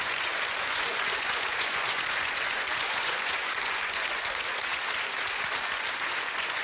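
A large seated studio audience applauding, with steady, dense clapping throughout.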